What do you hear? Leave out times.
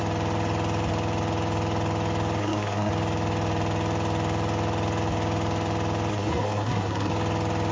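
Ford 460 big-block V8 running through open headers, freshly started for the first time after sitting all winter.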